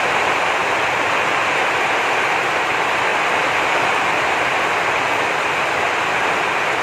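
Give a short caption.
A steady rushing hiss, like heavy rain or running water, even throughout with no separate sounds standing out.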